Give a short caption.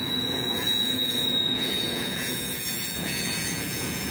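Freight train of open gondola wagons rolling past at close range: a steady rumble of steel wheels on rail.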